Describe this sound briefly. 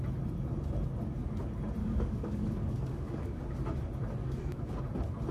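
Kurobe Gorge Railway narrow-gauge sightseeing train running along the track: a steady rumble of wheels on rails, with a few brief clicks over it.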